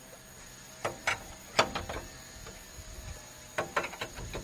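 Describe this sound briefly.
Cross-shaped lug wrench working the wheel nuts of a Honda Life's rear wheel as they are tightened: a scattering of sharp metallic clicks and clinks, a few at a time, over a steady high thin tone.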